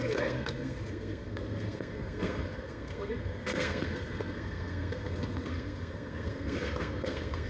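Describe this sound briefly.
Tennis racket strokes on a ball during a doubles point on a clay court.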